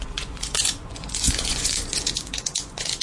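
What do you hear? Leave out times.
Crinkling and crackling of a foil booster-pack wrapper being handled.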